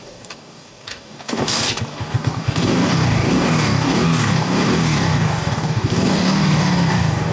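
Moped's horizontal single-cylinder Alpha-type four-stroke engine cranked over for about a second, catching about two and a half seconds in. It then runs with its revs rising and falling. This is a cold start without the choke.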